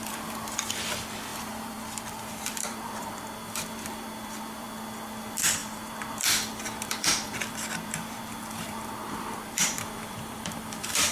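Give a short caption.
Sharp plastic clicks and snaps at irregular intervals, well over a dozen, as the LG K50's middle frame is pried loose from the phone. A faint steady low hum runs underneath.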